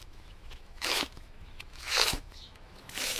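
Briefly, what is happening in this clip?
Thin membrane being peeled by hand off the bone side of a raw rack of ribs.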